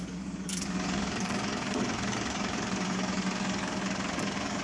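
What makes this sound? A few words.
chain binder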